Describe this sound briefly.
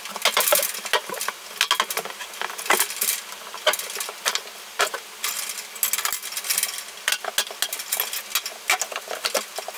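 Irregular sharp clicks and metallic knocks of hand-tool carpentry work on a wooden exterior wall.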